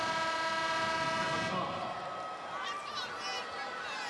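Basketball arena horn sounding one steady blast of a bit under two seconds, then cutting off, most likely the scorer's table signalling a substitution. Arena crowd noise and voices follow.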